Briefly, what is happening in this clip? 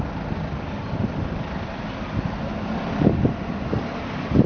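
Heavy diesel vehicle running.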